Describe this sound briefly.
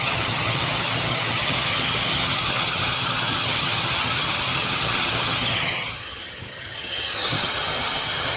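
Handheld butane micro torch hissing steadily as its blue flame plays on a wedge of blue cheese.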